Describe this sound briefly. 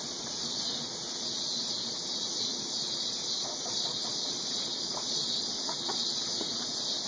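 A hen gives a few brief squawks as she is caught in the coop's nest box, over a steady high-pitched hiss that runs throughout.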